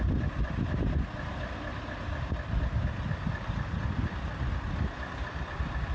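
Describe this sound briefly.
Truck engine running to drive a Fassi lorry-loader crane's hydraulics.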